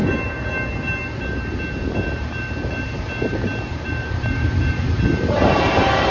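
Approaching freight train led by GE Evolution Series diesel locomotives, engines rumbling. About five and a half seconds in, the lead locomotive's horn sounds a long chord that holds on.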